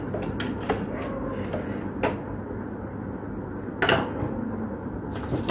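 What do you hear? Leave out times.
Scattered light clicks and taps of the plastic housing and wiring of a rechargeable fan being handled.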